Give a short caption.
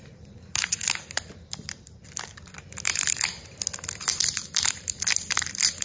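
Plastic candy wrappers crinkling and tearing in bursts of sharp crackles as wafer rolls are unwrapped by hand.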